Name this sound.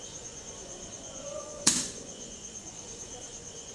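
ladle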